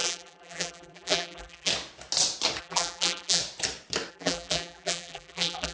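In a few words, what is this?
slime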